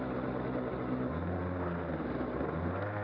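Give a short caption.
Aeromarine Merlin Lite ultralight's engine and propeller running steadily in flight, with a rush of air.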